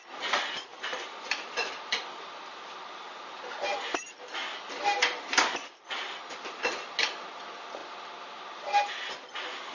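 PP ultrasonic welding machine at work: a steady mechanical hum broken by irregular clanks and clinks, with a few brief tones.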